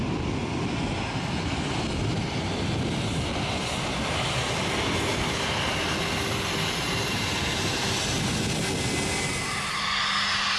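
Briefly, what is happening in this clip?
Embraer ERJ-135 regional jet's turbofan engines: a low rumble as it flies past on landing approach.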